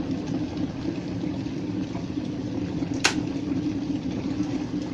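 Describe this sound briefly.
A Redmond glass electric kettle heating water toward the boil, with a steady rushing rumble that grows gradually louder.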